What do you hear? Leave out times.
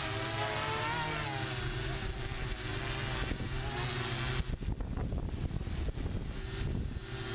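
Quadcopter drone's electric motors and propellers whining, recorded on board, their pitch rising and falling as it manoeuvres.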